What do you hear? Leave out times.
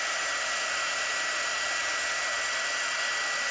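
Craft embossing heat gun running steadily: blowing hot air with a steady high whine, melting embossing powder on a stamped card.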